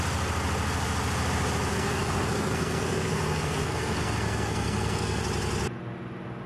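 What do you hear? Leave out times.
De Havilland Beaver's nine-cylinder Pratt & Whitney R-985 radial engine and propeller running steadily and loudly.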